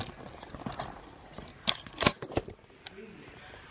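Christmas decorations and a plastic storage bin being handled: scattered clicks and light knocks of plastic, with two sharper knocks close together about two seconds in.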